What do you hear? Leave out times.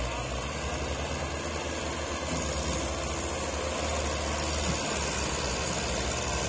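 Diesel engine of a Belarus tractor running under load as it hauls a sugarcane-laden trolley up a slope.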